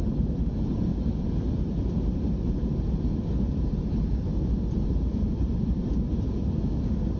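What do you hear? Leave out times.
Steady cabin noise of an Airbus A320 in flight, heard inside the cabin from a window seat by the wing: even engine and airflow noise, deep and constant, with a faint steady hum above it.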